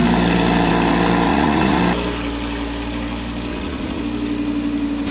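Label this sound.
car engine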